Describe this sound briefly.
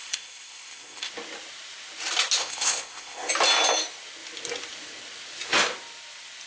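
Butter sizzling in a hot pot of mashed sweet potatoes on the stovetop, a steady hiss as it melts.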